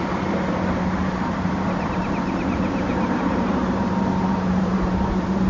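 Steady distant rumble with a constant low hum running through it, and a brief run of faint high chirps about two seconds in.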